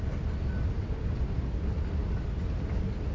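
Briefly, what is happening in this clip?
Long station escalator running: a steady low mechanical rumble from its moving steps and drive, with faint short beeps now and then.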